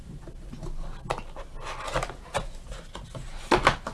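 Cardboard trading-card master box being opened and the mini-boxes inside handled: faint rubbing and sliding of cardboard with a few soft knocks, the loudest near the end.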